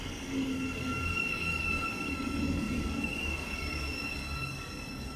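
Thameslink Class 700 electric multiple unit rolling along the platform: a low rumble of wheels on rail with a steady high whine above it.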